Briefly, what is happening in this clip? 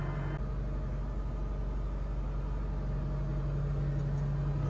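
New Holland 7740 tractor's diesel engine running steadily under load while pulling a four-furrow plough.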